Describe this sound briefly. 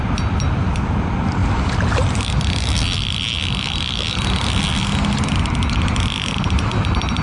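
Spinning reel being cranked in three short spells, a fine rapid clicking whir from its gears as the lure is retrieved.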